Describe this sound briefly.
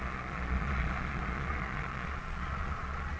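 Airflow rushing over the microphone of a paraglider in flight: a steady low rumble with hiss that swells and eases, broken by a few brief ticks.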